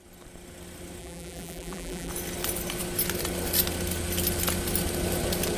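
A steady low mechanical hum, fading in, with scattered light clicks over it.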